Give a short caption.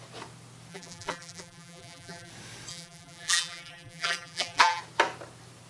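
Small, scattered metallic clicks and taps as old nails are worked by hand out of a wooden drawer side clamped in a vise.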